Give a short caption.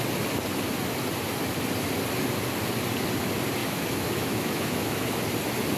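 Waterfall pouring steadily.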